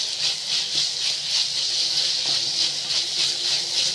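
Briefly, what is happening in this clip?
Onions, green chillies and ginger-garlic paste sizzling in hot oil in a clay pot, stirred with a wooden spatula that scrapes the pot now and then. This is the sauté stage, frying until the raw smell of the ginger-garlic is gone.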